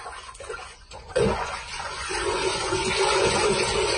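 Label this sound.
water sloshing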